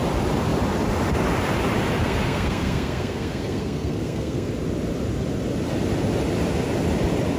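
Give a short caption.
Ocean surf breaking on a sandy beach.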